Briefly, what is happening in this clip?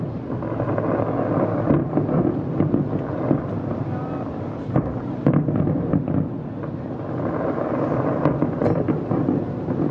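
Distant fireworks display.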